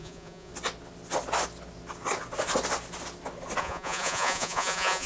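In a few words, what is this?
card packaging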